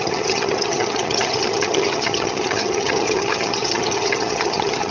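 Breaded potato-and-lentil kababs shallow-frying in hot oil in a pan: a steady sizzle full of fine crackles. A single sharp tap comes near the end.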